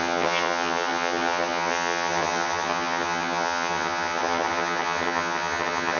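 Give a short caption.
Steady rushing of a flowing stream, with a few short sharp knocks over it.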